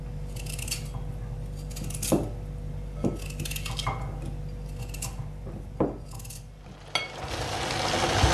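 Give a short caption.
A knife cutting a potato into a bowl, a string of sharp clicks and taps.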